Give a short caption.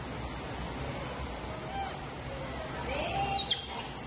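Baby monkeys calling.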